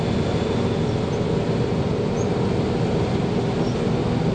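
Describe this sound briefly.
Interior drone of a 1994 TMC RTS transit bus under way: its Detroit Diesel Series 50 inline-four diesel and drivetrain running steadily.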